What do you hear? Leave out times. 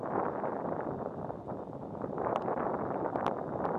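Wind buffeting the camera microphone: a loud, steady rushing noise, with a few faint ticks scattered through it.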